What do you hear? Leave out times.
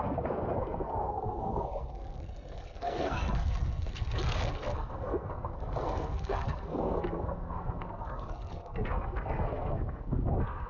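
Lake water splashing and sloshing close to the microphone during a swim, with wind rumbling on the microphone.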